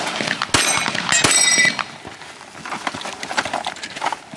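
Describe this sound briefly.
9mm Glock 34 pistol fired in rapid strings of shots, with steel targets ringing as they are hit.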